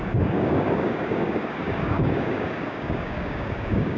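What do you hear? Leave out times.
Boeing 787-8 Dreamliner's jet engines rumbling steadily as the airliner rolls out along the runway after touchdown, with wind buffeting the microphone.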